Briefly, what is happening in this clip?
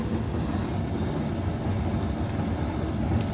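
A steady low rumble of background noise, with a few faint light clicks scattered through it.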